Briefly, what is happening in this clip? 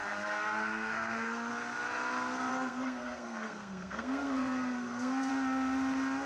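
Honda Civic Type-R EP3's four-cylinder engine at full race pace, heard from inside the cabin. The revs climb hard and drop back several times as it shifts and brakes for corners.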